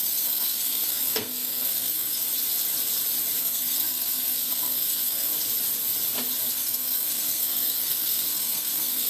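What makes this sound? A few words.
hiss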